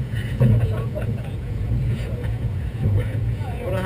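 Indistinct voices of people talking nearby, over a steady low hum.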